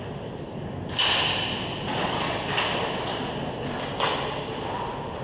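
Hockey sticks clacking sharply during play, several distinct knocks with the hard echo of a large arena after each, the loudest about a second in.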